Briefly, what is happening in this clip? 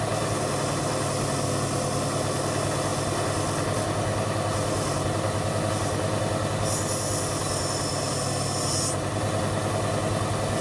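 Bench grinder with a wire wheel running steadily.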